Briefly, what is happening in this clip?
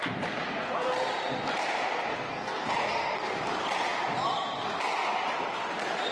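Squash rally: the ball is struck by rackets and hits the court walls in a run of sharp knocks that echo in the enclosed court, over murmuring voices.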